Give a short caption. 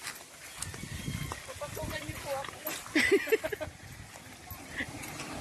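Voices calling out and talking.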